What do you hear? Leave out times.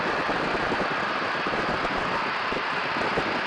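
Loud, steady rush of slipstream wind and engine noise from a biplane in flight, heard by a camera mounted on the top wing, with no pauses or changes.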